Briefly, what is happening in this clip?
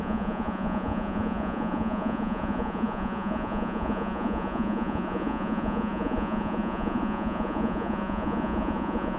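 Sapporo Municipal Subway Tozai Line rubber-tyred train running through the tunnel, heard from inside the car: a steady rumble of tyres on the guideway with a faint motor whine. A few light clicks come late on.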